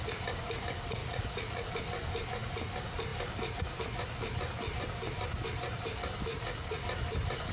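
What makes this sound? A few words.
model steam engine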